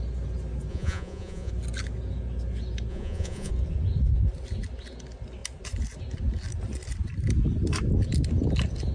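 Pliers clicking and crunching against a corroded cable clamp, breaking off white corrosion powder, with a run of sharp metal clicks and scraping in the second half.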